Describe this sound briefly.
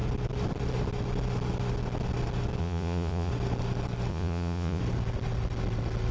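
Motorcycle engine running steadily at cruising speed, with wind and road noise; the engine pitch drifts only slightly.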